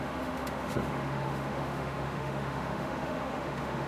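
Steady low background hum of a workshop, with one faint click about a second in as small parts are handled.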